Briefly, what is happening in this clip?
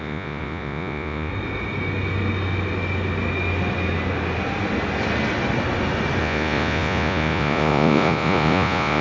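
Koleje Śląskie EN75 (Stadler FLIRT) electric multiple unit pulling through the station, its traction equipment giving a thin electric whine that rises slowly in pitch as it gathers speed.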